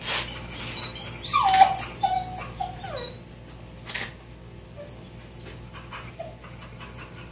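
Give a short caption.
Dog whining.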